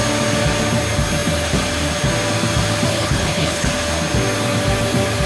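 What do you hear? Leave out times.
Vacmaster wet/dry shampoo vac's two-stage motor running in vacuum mode, pulling shampoo back out of the carpet through the floor tool: a steady rushing suction with a constant whine.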